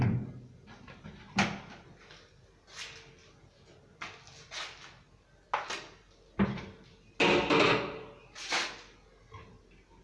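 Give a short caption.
Wooden kitchen cabinet doors of HDF plywood being swung open and shut: about a dozen sudden knocks and bangs at uneven intervals.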